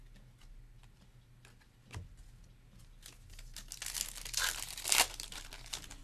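Foil wrapper of a Topps Stadium Club baseball card pack tearing open and crinkling, loudest from about three and a half to five and a half seconds in, after a few light clicks and taps of handling.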